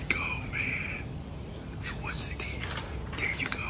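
Pencil writing on paper: short scratchy strokes, in a cluster near the start and another near the end with a few light taps between, over a low steady room hum.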